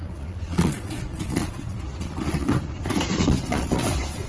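Clear plastic wrapping on a cardboard box crinkling and crackling as hands work it open, in irregular bursts, with a sharper click a little past halfway.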